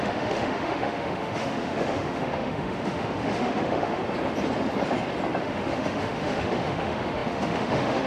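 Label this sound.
freight train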